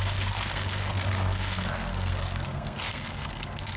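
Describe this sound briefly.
A thin plastic glove crinkling and rustling, with wet squishing, as a hand rubs pieces of lizardfish in an onion-and-pepper marinade. The rustles come in uneven bursts.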